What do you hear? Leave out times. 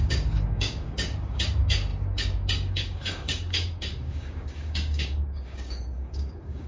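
Metal valve-train parts clinking on a Nissan RB20 cylinder head as its valves are taken out.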